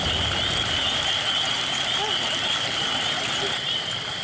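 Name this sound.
frog and insect chorus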